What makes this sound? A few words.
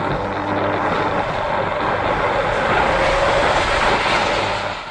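RC car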